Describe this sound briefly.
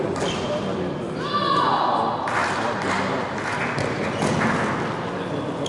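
Badminton rallies: repeated sharp racket strikes on a shuttlecock and thuds of play, with players' voices, echoing in a large sports hall.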